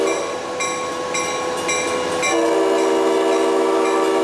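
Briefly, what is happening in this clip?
Diesel locomotive's engine running steadily, heard from beside its hood. Later the locomotive's air horn sounds for a road crossing: a long blast, a short one, and another long blast.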